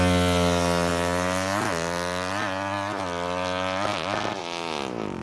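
Racing single-cylinder four-stroke engine of an MX FFA 325cc drag bike, run hard as the bike pulls away, with short dips in pitch as it shifts up through the gears. It then falls in pitch and fades as it moves off into the distance, and the sound cuts off suddenly near the end.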